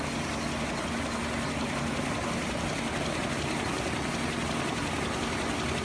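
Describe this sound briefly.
Glue-lamination toilet tissue and kitchen towel rewinder running: steady machine noise from its rollers, drives and moving paper web, with a steady hum.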